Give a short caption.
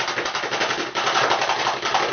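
Homemade CO2-powered airgun submachine gun firing steel BBs on full auto: long bursts of rapid clicking shots.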